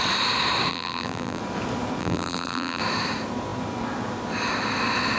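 A woman breathing audibly, three long breaths about two seconds apart, each lasting about a second.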